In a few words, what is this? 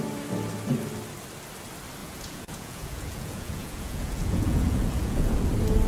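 thunderstorm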